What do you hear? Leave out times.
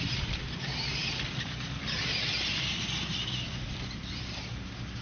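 Tamiya Super Clod Buster radio-controlled monster truck driving over grass, its stock electric motors and gearboxes whirring steadily.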